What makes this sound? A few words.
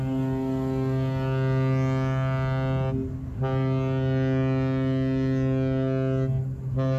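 ship horn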